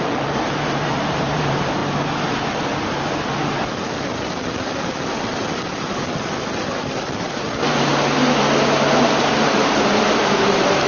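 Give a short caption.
Artificial torrential downpour from the nozzles of a large rainfall-simulation facility, a dense steady hiss of heavy rain falling on grass, so loud that a conversation with the person next to you is impossible.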